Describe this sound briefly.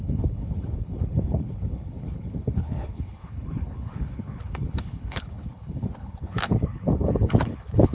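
A plastic engine-bay cover being handled and fitted back into place, giving scattered knocks and scrapes over a low rumble on the handheld phone's microphone.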